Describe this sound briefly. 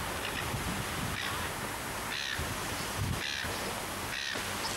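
Birds calling outdoors.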